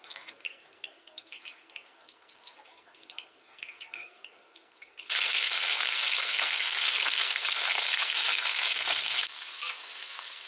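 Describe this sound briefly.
Whole scored fish frying in hot oil in a wok.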